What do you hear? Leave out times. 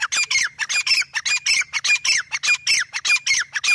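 Gray francolin calling: one short note.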